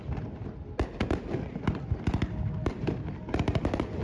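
Aerial firework shells bursting: irregular sharp bangs, a few spread through the first three seconds and a quick cluster of them about three and a half seconds in.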